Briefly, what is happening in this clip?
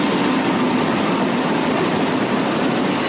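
CSX freight train passing close by.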